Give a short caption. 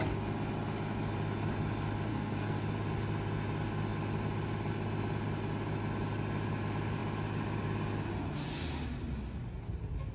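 Rear-loading garbage truck's diesel engine idling.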